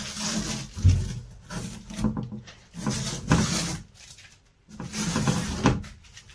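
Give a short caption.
Masking tape being peeled off the edge of a painted board, tearing in short irregular rips with brief pauses. The cheap tape comes away in bits rather than one clean strip.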